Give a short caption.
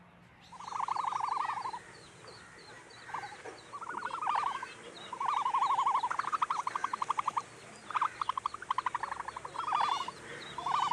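Repeated animal calls.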